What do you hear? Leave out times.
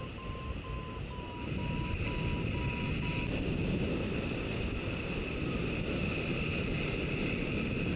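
Steady rush of wind buffeting the microphone of a paraglider in flight.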